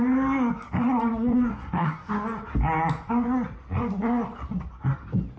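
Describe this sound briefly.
Husky vocalising in rough play with a person: a quick run of about a dozen short growling, howl-like grumbles, each rising and falling in pitch.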